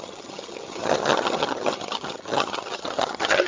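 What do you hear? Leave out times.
Close crackling and rustling of a woven plastic sack being handled at the microphone.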